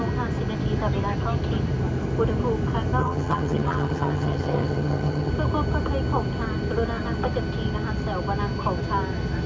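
Airliner cabin noise as a high-wing turboprop rolls along the runway after landing: a steady low rumble from the engines and wheels with a steady high whine, and passengers' voices chattering throughout.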